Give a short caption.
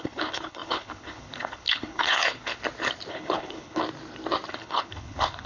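Close-miked chewing and crunching of food from a meal of salted fish, young jengkol and raw vegetables, a rapid run of crisp bites.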